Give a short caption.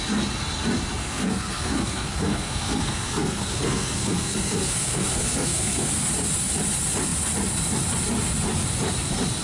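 BR Standard Class 4 2-6-4 tank engine 80151 starting away with a train.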